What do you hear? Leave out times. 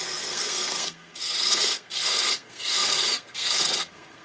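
Turning tool cutting into spinning red oak on a wood lathe.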